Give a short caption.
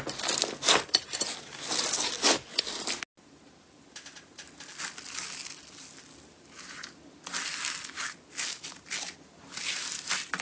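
Hands squeezing, poking and stretching slime, giving a dense run of small crackles and pops as air pockets in the slime burst.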